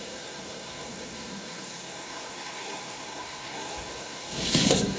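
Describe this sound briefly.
Metal clanking and scraping from bear transport cages as their sliding shutters are worked open.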